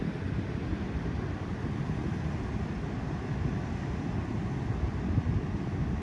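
Steady wind rumbling on the microphone, with surf breaking on the shore.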